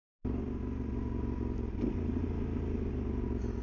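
Adventure motorcycle's engine running steadily while riding, mixed with wind and road noise as heard from the rider's seat. It cuts in suddenly about half a second in, after silence.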